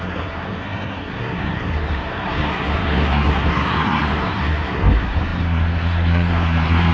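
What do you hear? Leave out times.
Rainy city street ambience: a steady hiss of rain and tyres on wet pavement, under the low hum of vehicles.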